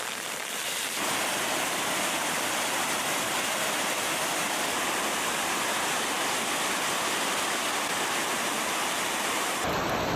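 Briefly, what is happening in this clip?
Muddy floodwater rushing in a torrent, a steady noisy wash.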